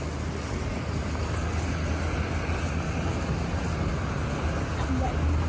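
Steady outdoor background noise: an even hiss with a low hum underneath, growing slightly louder toward the end.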